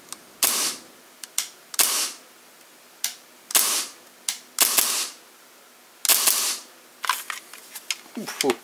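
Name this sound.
airsoft pistol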